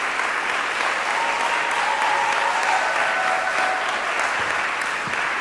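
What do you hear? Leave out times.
A concert-hall audience applauding steadily after a performance.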